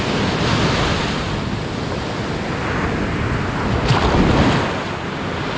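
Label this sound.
ocean waves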